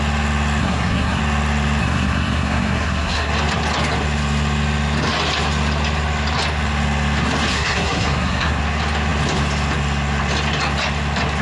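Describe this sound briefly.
Excavator's diesel engine running steadily under working load.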